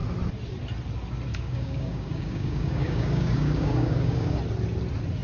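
Low, steady mechanical rumble, swelling to its loudest about three to four seconds in and then easing.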